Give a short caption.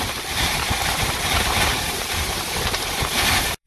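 Hurricane eyewall winds howling in gusts around a car, with wind-driven rain lashing against it. It is heard from inside the car, and the noise swells and eases as the gusts come and go.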